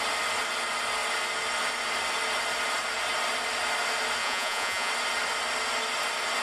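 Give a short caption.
Metal lathe running, spinning a bolt while the cutting tool is fed across its head to turn a taper: a steady motor whine over a continuous hiss of cutting.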